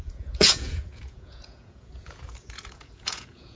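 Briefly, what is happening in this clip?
A few short scraping and rustling noises as fried grated coconut is spooned onto fried chicken in a foil tray.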